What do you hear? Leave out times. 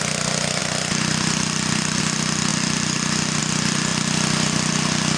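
Antique Jari sickle bar mower's Briggs & Stratton engine running steadily, with the clatter of its cutter bar, while cutting through bamboo.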